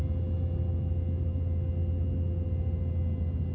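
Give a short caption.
Steady jet engine drone and rushing air heard inside the cabin of an Embraer 190, its two GE CF34-10E turbofans running with a few thin steady whining tones over a deep rumble.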